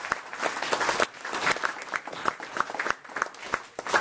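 Audience applauding: a dense patter of many hands clapping that dies away near the end.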